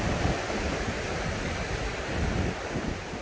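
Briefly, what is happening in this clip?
Rushing mountain stream, high after rain, pouring white over rocks and a low concrete weir, with wind rumbling on the microphone.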